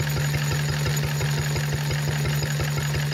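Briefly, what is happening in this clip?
1939 Lister D single-cylinder four-stroke stationary engine running steadily under load, belt-driving a Lister Bros. blower, with a fast, even beat of firing strokes over a steady low hum.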